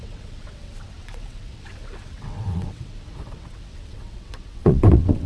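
Wooden oar being handled in a small Melonseed sailing skiff, knocking against the boat: a soft thump near the middle, then a cluster of loud sharp knocks about four and a half seconds in and one more shortly after.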